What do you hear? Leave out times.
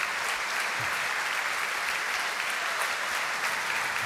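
A large audience applauding steadily.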